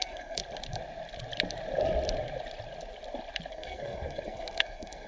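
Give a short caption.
Underwater sound picked up by a camera held beneath the surface while snorkeling: a muffled, steady water noise scattered with many small clicks.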